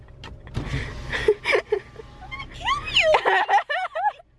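A woman laughing: a run of rising-and-falling giggles about three seconds in, after a low rumble and a few voice sounds.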